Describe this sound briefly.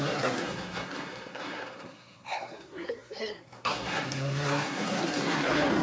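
Plastic wheels of a child's ride-on toy car rolling over the floor.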